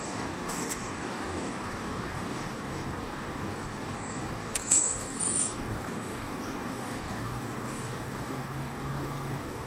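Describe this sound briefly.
Outdoor ambience with a motor vehicle going by.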